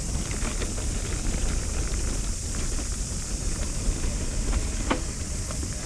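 Mountain bike riding fast down dirt singletrack: a steady low rumble of tyres and wind on the microphone, with scattered clicks and rattles from the bike over the bumps, one sharper knock about five seconds in.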